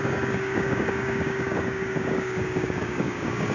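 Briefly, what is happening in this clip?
Speedboat engine running flat out, with water rushing and spraying along the hull and wind on the microphone. The engine note holds steady.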